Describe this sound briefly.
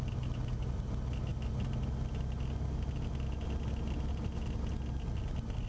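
Beechcraft Bonanza's single piston engine and propeller running steadily at low taxi power, heard from inside the cockpit.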